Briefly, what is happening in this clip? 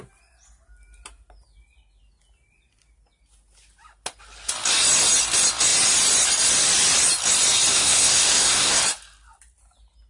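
Manual wood lathe turning a wooden mallet handle, a hand-held chisel cutting the spinning wood.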